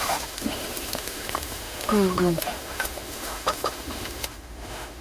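Crickets frying in oil in a wok, sizzling as a spatula stirs and scrapes them around the pan, with scattered clicks and scrapes. A short, falling, voice-like sound is heard about one and a half seconds in.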